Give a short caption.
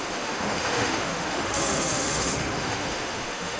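Steady rush of surf breaking on a shoreline.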